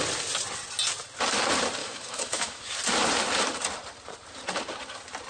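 A bundle of thin dry split bamboo strips rustling and scraping as it is gathered up and hoisted, in several separate bursts, loudest a little under one and a half seconds in.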